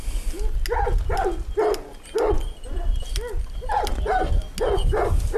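A Kangal shepherd dog barking repeatedly, about two barks a second, over a low rumble; both stop shortly before the end.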